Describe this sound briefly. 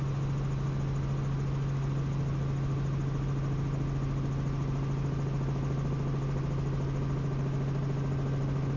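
Helicopter in steady flight: its turbine engine and rotors make a loud, even drone over a strong low hum.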